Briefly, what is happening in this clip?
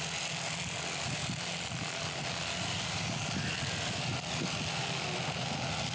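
Electric sheep-shearing machine running steadily, its handpiece cutting through the fleece of a horned Jacob sheep.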